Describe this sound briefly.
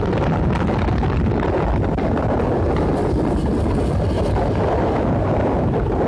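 Bajaj Pulsar 200NS single-cylinder engine running steadily while being ridden at about 80 km/h, heavily mixed with wind noise on the microphone; loud throughout.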